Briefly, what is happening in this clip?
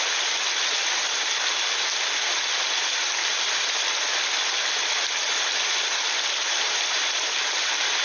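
Heavy rain falling steadily, an even hiss heard from inside a car's cabin.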